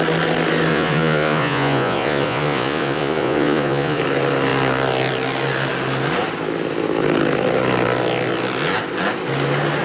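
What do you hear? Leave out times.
Motorcycle engines running hard around the wooden wall of a Well of Death drum: a loud, steady engine drone whose pitch rises and falls again and again as the riders circle.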